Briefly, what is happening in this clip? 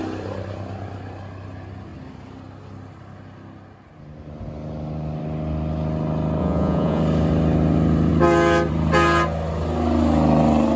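Big diesel trucks driving past one after another, each engine swelling as it nears and fading as it goes by. Truck horns blow as they pass.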